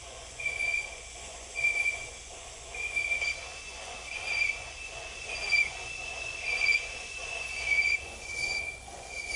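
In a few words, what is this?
steam locomotive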